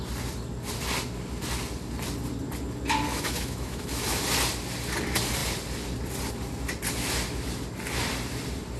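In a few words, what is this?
rake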